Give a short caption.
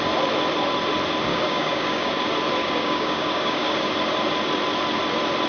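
Ambulance engine idling: a steady, unbroken drone with a constant high tone running through it.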